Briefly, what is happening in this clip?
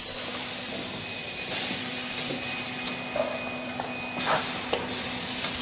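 Automatic cup-mask production line running: a steady machine hum with repeated clicks and knocks from the indexing conveyor and actuators.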